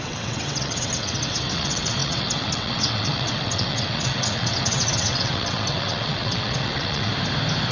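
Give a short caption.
Insects chirping in bursts of rapid high trills that come and go several times, over a faint steady background and a constant thin high tone.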